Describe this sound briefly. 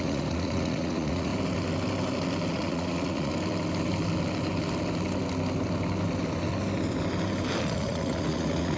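Two drag-race cars' engines running loudly at the starting line.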